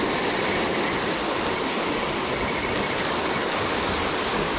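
Ocean surf washing and breaking over the jetty's rocks, a steady rushing wash, with a low rumble building near the end.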